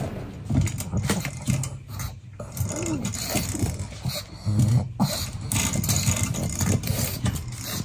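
A pug pushing and squeezing against a white metal baby gate, rattling and scraping the bars with many small clinks, mixed with the dog's own noises. It opens with a short loud swoosh.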